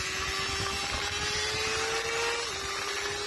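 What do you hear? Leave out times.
Kawasaki ZXR250's inline-four engine under hard acceleration, its whine climbing steadily in pitch through the gears.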